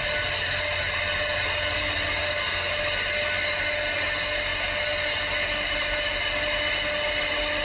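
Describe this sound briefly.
CNC wood turning lathe running, its high-speed cutter head whining steadily as it cuts along the spinning wooden blank.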